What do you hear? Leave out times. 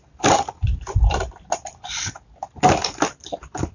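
Plastic toy packaging crinkling and crunching in short, irregular bursts as it is handled and pulled open.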